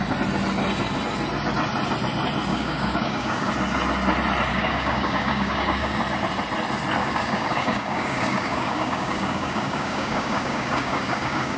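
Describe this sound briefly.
Natural gas hissing out of an opened gas service pipe at a household meter, blowing out the water that had collected in the line and spraying it; a steady rushing hiss. The water in the meter line is what had been blocking the gas supply.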